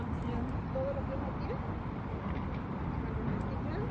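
Steady outdoor background noise, a low rumble with a hiss above it, typical of distant road traffic and wind, with a short click near the start.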